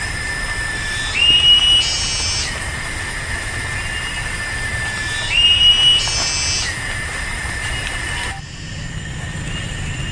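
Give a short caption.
Cicada calling.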